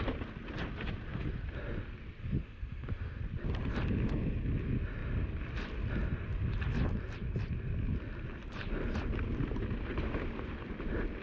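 Santa Cruz Hightower mountain bike riding down a trail: heavy wind rumble on the bike-mounted or helmet-mounted microphone, with frequent clicks and rattles from the bike over the ground.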